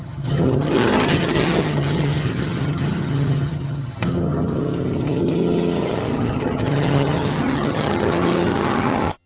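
Ford Econoline van's V10 engine accelerating, its pitch climbing and then dropping. After a sudden jump in level about four seconds in, the pitch climbs steadily again, and the sound cuts off abruptly near the end.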